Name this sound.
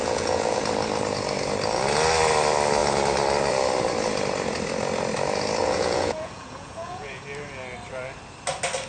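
chainsaw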